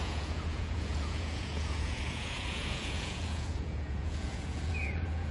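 Wind buffeting the microphone over steady city street noise: a constant low rumble with an even hiss.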